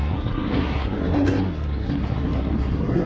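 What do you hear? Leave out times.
Husqvarna FX 350 four-stroke single-cylinder dirt bike engine being ridden hard.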